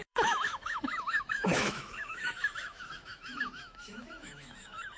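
High-pitched, wavering laughter that goes on almost without a break, with a short loud burst of noise about two seconds in.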